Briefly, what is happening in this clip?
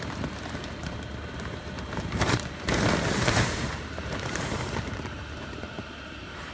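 Newly replaced small 12-volt blower fan of a Gemmy airblown inflatable running steadily as the nylon figure fills with air.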